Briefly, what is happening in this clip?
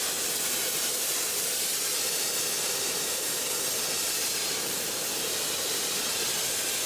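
Oxy-acetylene cutting torch hissing steadily as its oxygen jet cuts through steel pipe.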